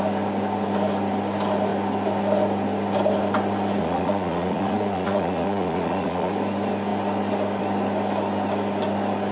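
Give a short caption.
Beko WM6103 front-loading washing machine in its interim spin stage after the wash.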